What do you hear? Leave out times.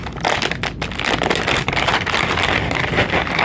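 A cat-treat bag crinkling as a hand digs in it for treats.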